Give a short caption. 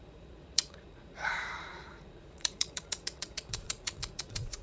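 A single click, a brief soft hiss.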